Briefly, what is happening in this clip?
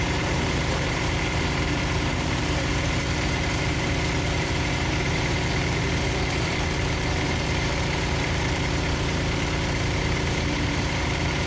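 Engine of a small trailer-mounted borehole drilling rig running steadily at a constant speed.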